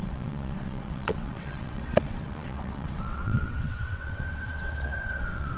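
A siren wailing: one tone comes in about halfway, rises a little, holds, then slowly falls. Low wind rumble on the microphone runs underneath, and two sharp clicks come between a half and two seconds in.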